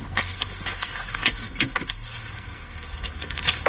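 Two sharp clicks about a third of a second apart, about one and a half seconds in: the van's dashboard switches for the LED beacons and work lights being pressed, with a few lighter handling clicks and a low steady hum underneath.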